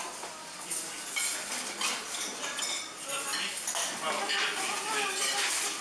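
Metal cutlery clinking and scraping on china plates and bowls as two people eat, in a run of light irregular clinks with a few sharper ones.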